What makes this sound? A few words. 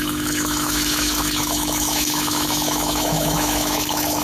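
pouring water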